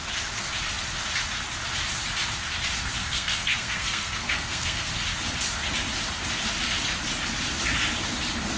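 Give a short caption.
Steady rain falling during a thunderstorm: a dense, even hiss with many separate drop hits through it.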